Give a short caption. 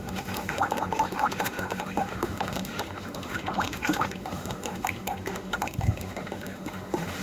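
Water poured from a plastic bottle into a shallow dish, an uneven splashing trickle.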